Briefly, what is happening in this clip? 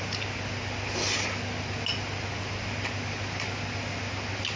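A metal spoon clinking and scraping on a ceramic plate of rice.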